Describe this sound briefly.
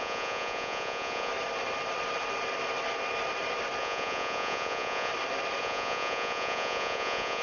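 Short Tucano's Garrett TPE331 turboprop and airflow in flight, a loud, steady drone.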